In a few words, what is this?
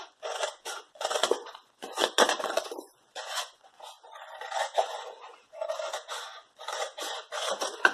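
scissors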